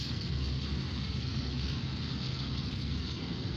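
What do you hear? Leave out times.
Eaos open freight wagons rolling past at close range: a steady, continuous noise of steel wheels running on the rails.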